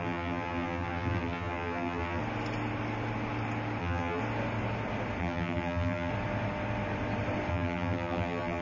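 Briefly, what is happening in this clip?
Steady industrial machinery drone: a low hum with a few fainter steady tones over an even rushing noise.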